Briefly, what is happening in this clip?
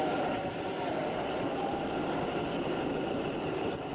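Electric commuter train running in along an underground station platform and slowing to a stop.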